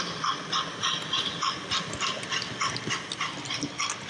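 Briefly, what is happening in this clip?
OO gauge model steam train running on the layout track.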